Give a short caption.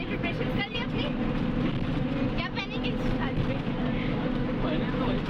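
Bus engine running with a steady low drone, heard inside the passenger cabin, with voices talking over it.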